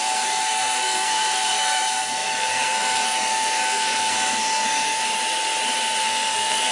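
Makita compact router spindle on a OneFinity CNC running steadily at about 18,000 RPM, a steady whine over hiss, as a 1/16-inch downcut spiral bit cuts 1/4-inch MDF at 110 inches per minute.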